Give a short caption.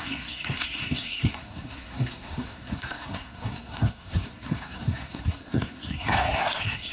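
Hoofbeats of a horse trotting in harness on grass turf.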